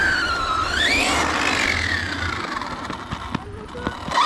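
Electric motor whine from radio-controlled models. The pitch wavers, climbs sharply about a second in, then slowly falls as the throttle eases. A brief loud burst comes near the end.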